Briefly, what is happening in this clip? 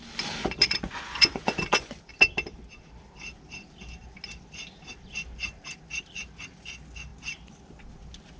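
Socket ratchet clicking as it winds the screw of a C-frame ball joint press to push an old steering rack bush out of the subframe.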